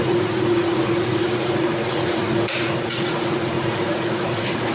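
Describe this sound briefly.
A few short clinks of a spoon against a glass.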